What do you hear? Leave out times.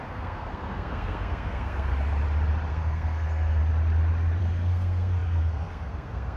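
Road traffic noise, a steady hum and hiss.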